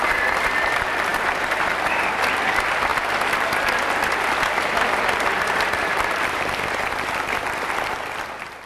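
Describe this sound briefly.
Audience applauding, dense clapping with a few voices calling out over it.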